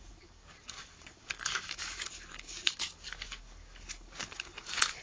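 Pages of a glossy printed catalogue being flipped by hand: faint paper rustles and flicks, with a sharper snap about two and a half seconds in and another about four and a half seconds in.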